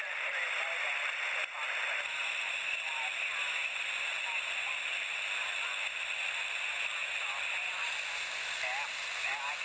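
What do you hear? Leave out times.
Steady hiss and static from a homebrew direct conversion shortwave receiver's speaker tuned to the 20 metre band.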